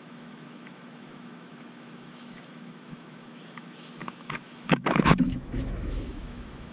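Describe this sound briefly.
Steady high-pitched drone of insects.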